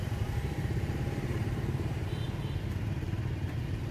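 Motorbike engines running close by in street traffic, a steady low rumble.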